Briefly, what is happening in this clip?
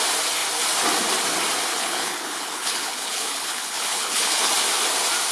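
Steady rush of running water, with a few faint low soft thuds.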